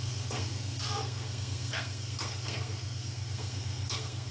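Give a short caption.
A long steel spoon stirs and tosses shredded cabbage, carrot and capsicum as they sizzle in an oiled metal kadhai.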